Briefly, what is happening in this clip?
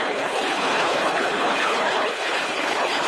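Freight train's enclosed autorack cars rolling past at close range: a steady noise of steel wheels running on the rails.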